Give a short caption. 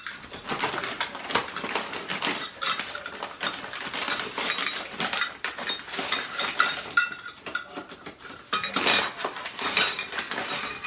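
Metal measuring cups clinking and scraping as flour is scooped from a bag and measured out, in busy bursts of clatter with short pauses between them.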